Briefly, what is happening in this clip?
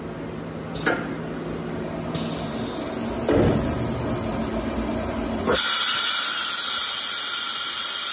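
Pneumatics of a Motionmaster 5-axis CNC router's automatic tool changer.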